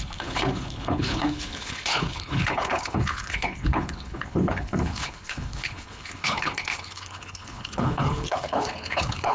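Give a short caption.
Metal tool clinking and knocking against a driveshaft's inner joint as it is levered out of the gearbox.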